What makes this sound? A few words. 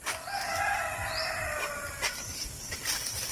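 rooster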